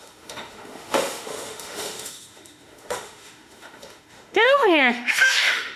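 A few light plastic knocks from a toddler's push-along baby walker, then the toddler gives high-pitched squeals near the end, each rising and falling in pitch.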